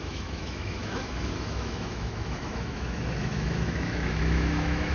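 Low rumble of a passing motor vehicle engine, swelling a little in the last second or two.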